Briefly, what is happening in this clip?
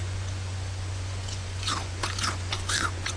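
Close-miked chewing and crunching of fried chicken.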